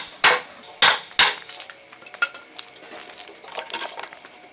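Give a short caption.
Hammer blows in runs of steady, evenly spaced strikes with pauses between them.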